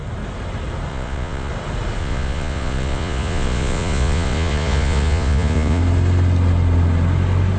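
Cupra Ateca with its 2.0 TSI turbocharged four-cylinder driving past on a wet, slushy road: tyre hiss slowly grows louder, and a low engine hum joins it for about two seconds near the loudest point before both ease off as the car pulls away.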